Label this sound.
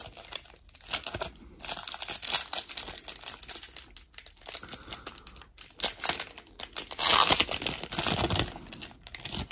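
foil wrapper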